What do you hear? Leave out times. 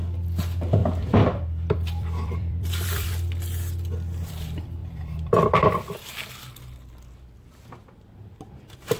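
Kitchen clean-up: clinks and knocks of dishes and utensils being handled and set down, about half a dozen separate strikes.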